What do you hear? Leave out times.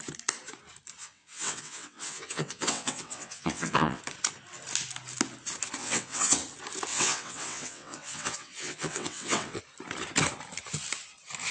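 Cardboard box and plastic wrapping rustling and crinkling as an acrylic desk organizer is unpacked by hand.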